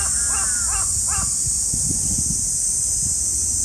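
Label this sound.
crow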